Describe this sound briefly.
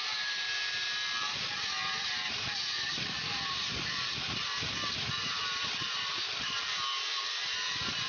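Angle grinder with a cut-off disc slicing through the metal body of an AKM magazine. Its high whine sags each time the disc bites.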